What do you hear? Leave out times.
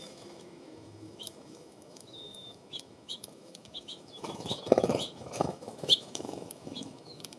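Small songbirds at a feeder chirping faintly, with several brief louder fluttering flurries, five in all.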